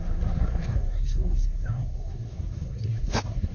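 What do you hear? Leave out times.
A vehicle's engine and road noise heard from inside the cabin: a steady low rumble while driving.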